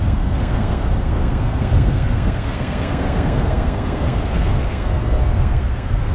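Rough sea surf washing and breaking against a rock jetty, under strong wind that buffets the microphone with a heavy low rumble.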